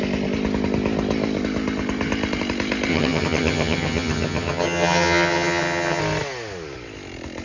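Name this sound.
chainsaw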